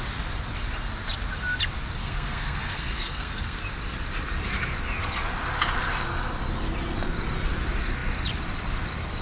五結鄉錦眾村, Yilan County - In beware
In beware, Town, Traffic Sound, Birdsong
Sony PCM D50+ Soundman OKM II